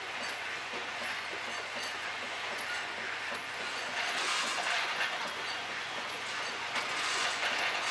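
Automated ammunition production-line machinery running: a steady mechanical clatter with many small metallic clinks over a low steady hum.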